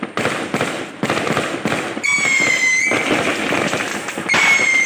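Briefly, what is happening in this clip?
New Year fireworks going off.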